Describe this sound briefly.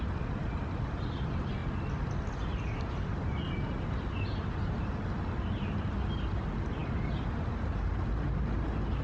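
Outdoor ambience: small birds chirping repeatedly, in short high calls, over a steady low rumble.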